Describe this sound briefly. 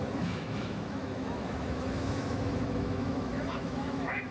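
Ride vehicle running steadily along its track with a low, even hum.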